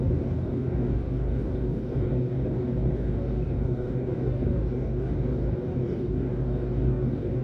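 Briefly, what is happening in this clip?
City bus engine running, heard from inside the bus near the front.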